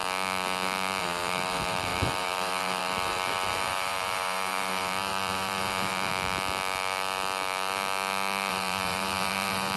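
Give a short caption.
1948 "K" Vulture Mk 1 5 cc model diesel engine, a radially ported front-rotary-valve two-stroke, running steadily at high speed while it turns a propeller, making a high-pitched buzz.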